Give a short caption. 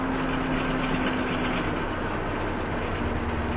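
Inside a city bus on the move: the engine note rises and falls as the bus accelerates, holds speed and slows, over road noise and small rattles.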